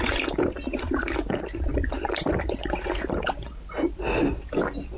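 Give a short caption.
Close-miked slurping and swallowing of green jelly sucked from a glass cup: an irregular run of wet sucks, squelches and gulps.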